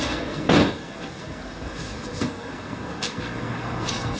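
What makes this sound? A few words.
knock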